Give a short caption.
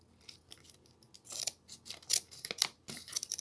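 Crinkling and rustling of a plastic Mega Bloks blind-pack bag being handled and opened.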